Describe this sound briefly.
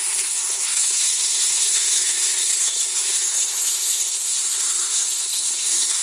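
A strong jet of water gushing from a pump's outlet pipe and splashing into metal buckets as they fill, a steady rushing noise.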